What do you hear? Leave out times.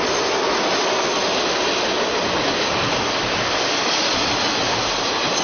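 DE10 diesel locomotive running past, hauling two KiHa 47 railcars that are being towed dead.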